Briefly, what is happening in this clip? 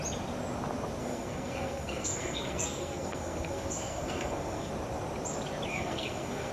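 Small birds chirping in short repeated calls over a steady background hiss.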